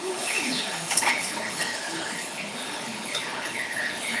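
Metal tools and parts clinking against a steel bench vise as gloved hands work a part clamped in its jaws, with one sharp clink about a second in.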